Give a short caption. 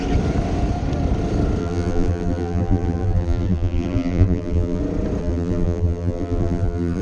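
Racing go-kart engine heard from the driver's seat at full throttle, its revs rising and falling through the corners.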